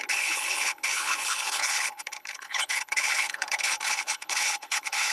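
Step drill bit (Unibit) in a power drill cutting through the sheet-steel wall of an electrical panel, enlarging a knockout to pass a 3/4-inch conduit nipple: a steady metal-on-metal grinding, broken by a few short pauses.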